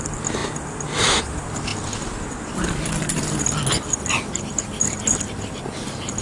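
Two pugs, a pug puppy and an adult, playing, with short dog noises. The loudest is a brief burst about one and a half seconds in; a low-pitched stretch and a few sharp clicks follow from about two and a half to five and a half seconds in.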